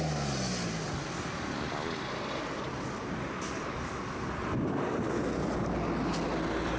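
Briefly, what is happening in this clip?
Kubota DC70 combine harvester's diesel engine running.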